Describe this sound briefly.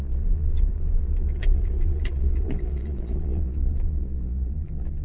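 Car interior noise while driving: a steady low rumble of engine and tyres on the road.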